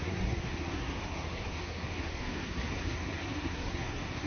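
An engine idling steadily with a fast, even low pulse, over the steady rush of a fast mountain river.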